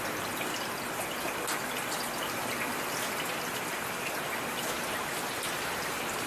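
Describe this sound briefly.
Steady rain falling, an even hiss with scattered sharper drop ticks.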